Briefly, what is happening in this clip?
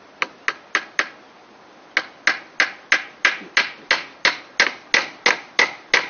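Hammer blows on wood: four quick strikes, a short pause.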